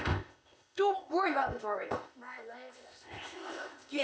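Knocks and bumps from a bed frame with built-in drawers being shoved and lifted: a short knock near the start, then a low thud and a sharp bang about two seconds in. Voices, including laughing, over and between the knocks.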